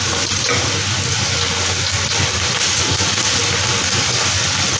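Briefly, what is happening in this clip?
Sliced onions sizzling in hot oil in a kadhai.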